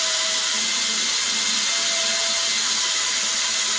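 Cordless drill running steadily under load, drilling a hole into an aluminium rail block: an even motor whine over the hiss of the bit cutting metal.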